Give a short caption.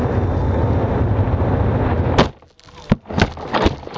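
Wind rushing over the microphone of a camera mounted inside a falling water rocket.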